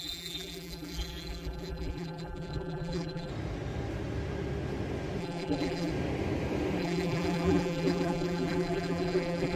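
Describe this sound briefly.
NJ Transit commuter train passing close by: the coaches' wheels clatter and rumble over the rails.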